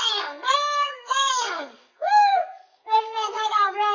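A man wailing in a high falsetto voice: several drawn-out cries that swoop up and down in pitch, with a quicker, choppier run near the end.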